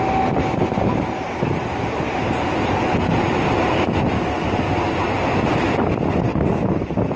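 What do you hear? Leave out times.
Mumbai suburban local electric train running at speed, heard from aboard: a continuous rumble and rush of air, with the clickety-clack of the wheels over rail joints and points.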